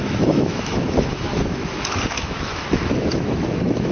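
Wind buffeting a phone's microphone as it rides along on a moving mountain bike, over an irregular rumble from the ride on pavement, with a few small clicks.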